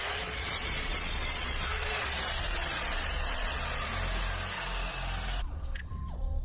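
Compound miter saw switched on and cutting through a thin wooden slat: a loud, steady whirring with a high whine that falls in pitch as the blade winds down, cutting off suddenly about five and a half seconds in.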